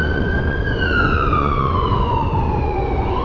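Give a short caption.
A siren wailing in three slow rising-and-falling sweeps.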